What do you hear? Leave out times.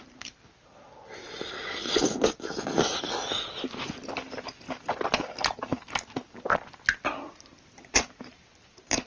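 Close-miked chewing and wet mouth clicks from eating chewy spicy rice cakes (tteokbokki), with crunchy bites of pickled radish.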